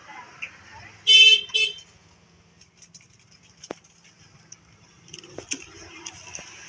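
A vehicle horn honks twice in quick succession, a longer toot and then a short one, with a steady pitch. Faint clicks and rustling follow later.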